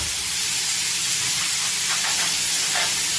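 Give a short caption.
Onion and garlic sizzling in olive oil in a frying pan, a steady hiss, with a few soft knocks from a knife cutting zucchini on a cutting board.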